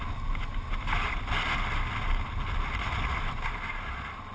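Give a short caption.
Yamaha XT660Z Ténéré's single-cylinder engine running steadily while riding, with wind buffeting the microphone.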